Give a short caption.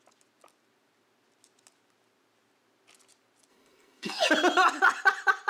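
A few faint clicks.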